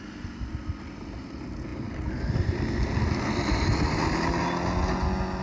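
Electric F3A aerobatic model airplane's motor and propeller spinning up for takeoff. The propeller noise and motor whine rise steeply about one and a half to two and a half seconds in as the plane accelerates down the runway, then hold at full power.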